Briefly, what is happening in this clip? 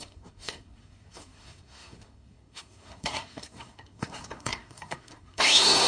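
Light handling knocks.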